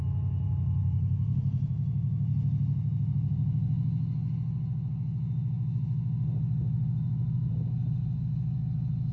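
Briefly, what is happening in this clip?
Class 68 diesel locomotive's Caterpillar V16 engine running under power as it propels its train away, a loud steady low drone with a faint whine slowly rising in pitch.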